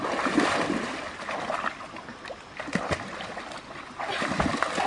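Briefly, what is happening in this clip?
A person splashing through shallow stream water among rocks, groping for fish by hand.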